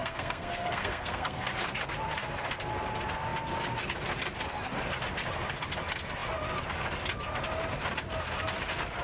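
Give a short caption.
Mitsubishi Lancer Evolution rally car at speed on a gravel forest stage, heard from inside the cabin. Its turbocharged four-cylinder engine climbs slowly in pitch on three long pulls, over a steady roar of tyres on loose gravel and a constant rattle of stones pinging against the underbody and wheel arches.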